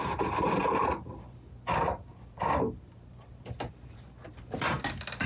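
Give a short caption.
Fabric shears cutting through quilting cotton.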